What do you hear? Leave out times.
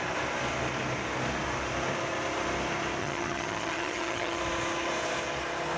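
Steady loud rushing noise, even from low to high pitch, with a faint steady hum running through it.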